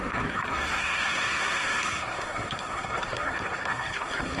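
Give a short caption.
Scuba diver breathing through a regulator underwater.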